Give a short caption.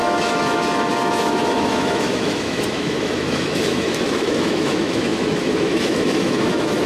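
Passenger train cars rolling past with a steady rumble and wheel clatter on the rails.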